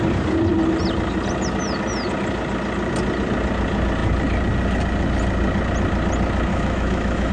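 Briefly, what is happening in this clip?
Safari vehicle engine idling steadily.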